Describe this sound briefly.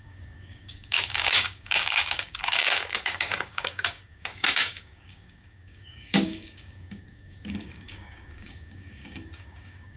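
The wrapper layer of an L.O.L. Surprise toy ball being peeled and torn off in several short bursts of tearing and crinkling, with quiet pauses between.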